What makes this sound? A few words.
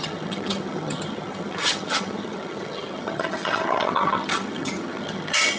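hitch bike rack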